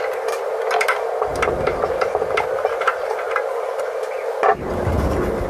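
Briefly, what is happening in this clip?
Small screwdriver working a screw in the back panel of a WD My Cloud PR4100 NAS case: a run of light, irregular clicks over a steady hum.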